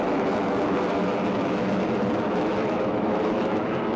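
Jet engine noise of an F-22 Raptor fighter in flight, its twin Pratt & Whitney F119 turbofans making a loud, steady rushing sound.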